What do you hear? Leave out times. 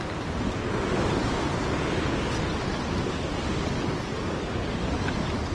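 Ocean waves surging against a rocky shore, with wind buffeting the microphone.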